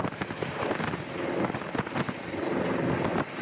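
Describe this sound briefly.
A moving passenger train heard from inside the coach by a barred window: a steady loud rumble and rush of wheels on the rails and passing air.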